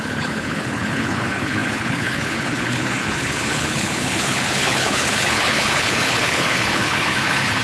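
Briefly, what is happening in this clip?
Motorbikes and cars driving through knee-deep floodwater.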